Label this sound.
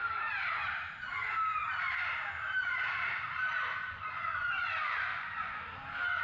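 birds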